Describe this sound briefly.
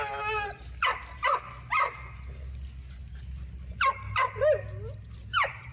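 American pit bull terrier barking in short sharp clusters of two or three, again and again, with high wavering whines in between.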